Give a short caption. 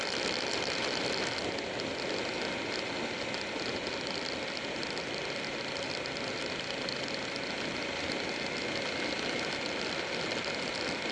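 Buell 1125R motorcycle's liquid-cooled V-twin engine running at road speed, mixed with a steady rush of wind and road noise.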